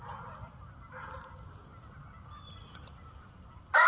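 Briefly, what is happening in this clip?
Chickens clucking in runs of short notes.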